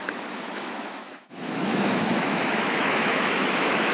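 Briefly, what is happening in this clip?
Steady rush of a cascading mountain stream.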